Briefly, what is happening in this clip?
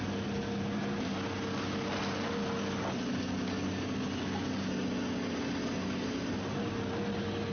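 Demolition excavator's diesel engine running steadily, with crunching and cracking of broken timber and masonry as the grab works the rubble.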